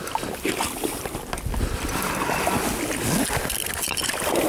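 River water sloshing and splashing around an angler's waders as he wades and shifts his footing, in irregular splashes that come thickest a little past the middle, with a low rumble near the end.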